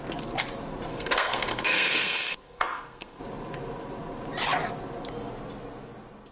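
A small electric food processor running steadily as it purées raspberries, with a couple of sharp clicks. The whirring fades away near the end.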